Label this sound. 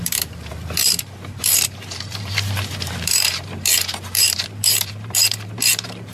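ratchet wrench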